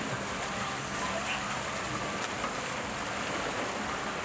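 Sportfishing boat's engines running steadily under a wash of churning wake water behind the stern.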